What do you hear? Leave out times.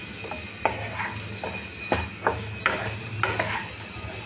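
Wooden spatula stirring fried potato cubes, capsicum and onion in a kadai, with irregular scrapes and knocks against the pan.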